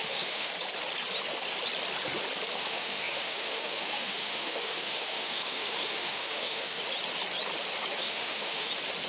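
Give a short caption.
Shallow stream water flowing over rocks with a steady, unbroken rush.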